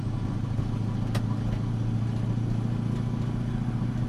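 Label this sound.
truck engine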